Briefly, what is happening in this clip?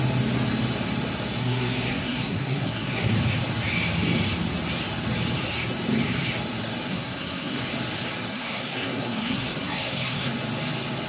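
Electric hand lens edger running with a steady motor hum.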